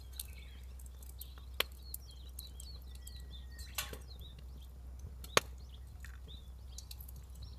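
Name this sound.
wood fire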